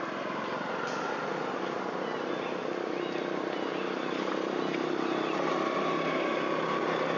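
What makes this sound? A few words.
vehicle engine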